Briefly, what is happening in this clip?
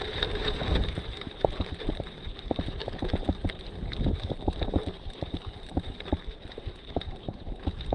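Mountain bike climbing slowly on a gravel road: tyres crunching over the loose surface.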